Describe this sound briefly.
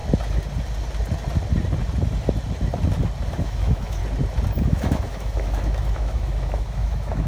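An off-road SUV driving slowly over a rough dirt road. The engine rumbles low and steady, with frequent irregular knocks and rattles as it jolts over rocks and ruts.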